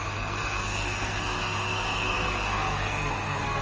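Dremel rotary tool running on its slowest speed setting with a felt buffing wheel pressed against a clear plastic toy canopy, buffing out scratches: a steady high motor whine that sags a little in pitch in the second half as the wheel is loaded against the plastic.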